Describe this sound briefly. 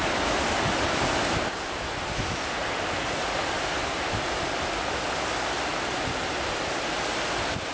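Wind buffeting the microphone over the steady rushing hiss of the Loire in flood.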